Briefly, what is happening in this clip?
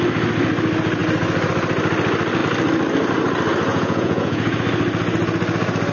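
Power tiller's single-cylinder diesel engine running steadily as the tiller is driven back and forth over spread rice paddy to thresh the grain.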